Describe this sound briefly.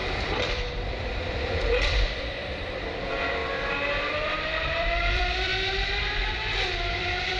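Car engine accelerating through a road tunnel.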